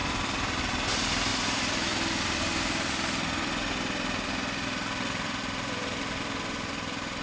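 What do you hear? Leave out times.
Engine of the truck-mounted crane running steadily, its pitch shifting slightly now and then.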